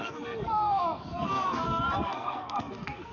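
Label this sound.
football players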